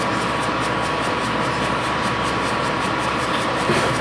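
Paintbrush bristles scratching paint onto fabric in quick, short repeated strokes, heard as faint scratchy ticks.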